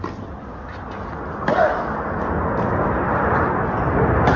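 Tennis ball struck by racket during a baseline rally on a clay court: a faint hit shortly after the start, then two sharp, ringing strikes about three seconds apart. Under them, a murmur of crowd chatter that grows louder.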